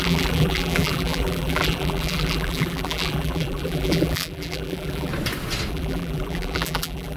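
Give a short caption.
Car driving over a rough dirt track, heard from inside the cabin: steady engine and tyre noise with frequent small rattles and knocks.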